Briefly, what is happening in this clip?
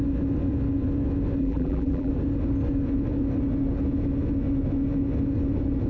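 Jet ski engine running as the craft cruises over the water, a loud, steady drone that holds one pitch.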